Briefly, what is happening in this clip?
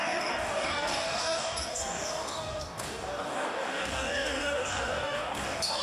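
Basketball game on an indoor wooden court: the ball bouncing on the floor, short high sneaker squeaks, and players and spectators calling out, all echoing in a large hall.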